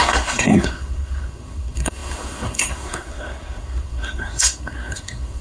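Thin clear plastic clamshell container crackling as its lid is handled, then a few sharp clicks of the plastic, the sharpest about four and a half seconds in.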